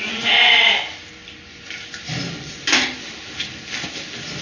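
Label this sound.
animals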